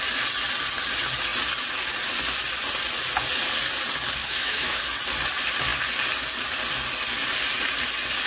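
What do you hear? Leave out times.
Sliced potatoes and onion sizzling steadily in hot oil in a nonstick wok, stirred now and then with a wooden spatula.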